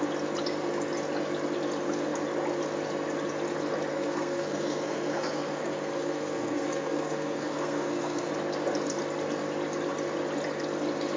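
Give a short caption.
Aquarium water trickling and bubbling steadily from the tank's filtration, with a steady hum underneath.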